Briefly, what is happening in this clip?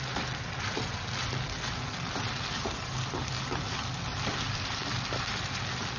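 Yakisoba noodles with cabbage and pork sizzling in a frying pan as they are stir-fried with chopsticks.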